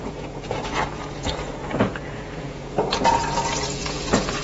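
Diced white onion tipped off a metal bench scraper into hot vegetable oil in a soup pot: a few soft clicks, then a faint sizzle of the onions starting to fry that picks up about three seconds in.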